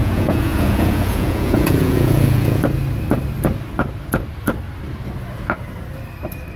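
A cleaver chopping roast pork on a wooden board: about a dozen sharp chops at an uneven pace. A low traffic rumble lies under the first half.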